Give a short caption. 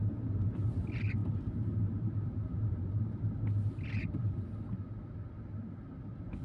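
Steady low rumble of a car's engine and tyres on a wet road, heard from inside the cabin.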